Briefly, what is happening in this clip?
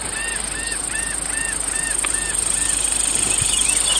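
Crickets making a steady high drone, with birds calling over it.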